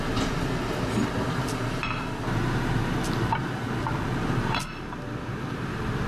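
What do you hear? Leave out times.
Steady rushing kitchen background noise.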